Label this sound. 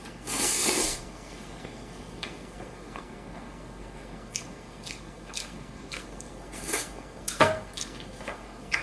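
noodle slurping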